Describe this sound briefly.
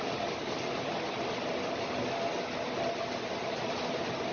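Cabin noise of a Scania K320IA articulated bus on the move.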